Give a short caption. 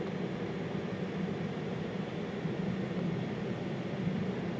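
Airliner cabin noise in a Boeing 767-300ER in flight: a steady rush of jet engines and airflow heard from a seat by the wing.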